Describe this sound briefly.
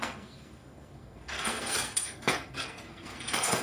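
Steel surgical instruments such as forceps clicking and clinking, a dozen or so sharp separate clicks.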